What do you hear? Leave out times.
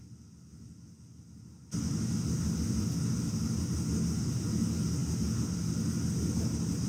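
Spirit box radio scanner sweeping through stations.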